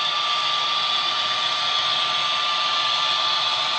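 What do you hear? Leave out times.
OO gauge model freight train running: a steady whirring hiss with a held high whine, from the locomotive's DCC sound decoder playing a Class 66 diesel sound file over the wagons' wheels rolling on the track.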